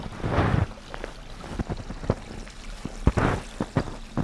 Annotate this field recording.
snow, steps, stream, spoken words